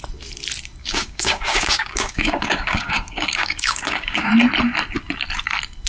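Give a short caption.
Close-miked biting and chewing of a sauce-coated Korean fried chicken (yangnyeom chicken) drumstick: repeated crisp crunches of the fried coating, with wet chewing in between.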